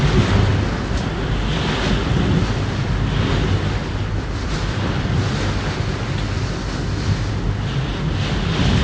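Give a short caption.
Ocean surf washing in and out in slow swells, with wind, over a low steady hum.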